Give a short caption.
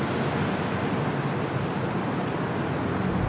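City street ambience dominated by traffic noise, played as three short recordings cut one after another.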